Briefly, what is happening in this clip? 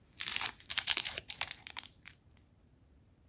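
Small plastic bags of round diamond painting drills crinkling as they are handled, in several bursts with quiet gaps between.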